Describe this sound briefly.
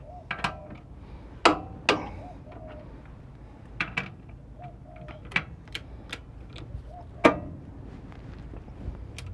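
Torque wrench working the knuckle's kingpin bearing-cap nuts up to 96 N·m to set the kingpin bearing preload: a dozen or so sharp metallic clicks at irregular intervals, a few of them ringing briefly.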